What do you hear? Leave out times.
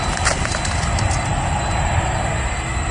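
Jet airliner engines heard at a distance.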